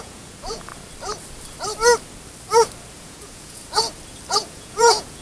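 Hunting dogs baying on a wild boar: faint, repeated short yelping barks, each rising and falling in pitch, coming irregularly about once or twice a second.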